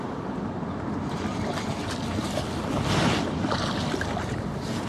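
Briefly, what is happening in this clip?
Wind buffeting the microphone over water slapping against a boat.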